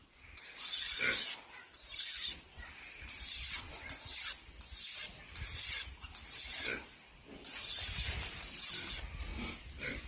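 A steel knife blade being drawn across a whetstone in repeated sharpening strokes, each a rasping scrape, roughly one or two a second, thinning out near the end.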